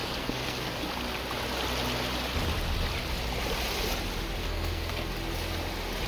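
Shallow surf washing in over a sandy beach, a steady rush of foaming water, with wind buffeting the microphone as a low rumble.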